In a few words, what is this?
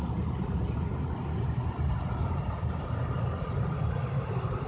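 car interior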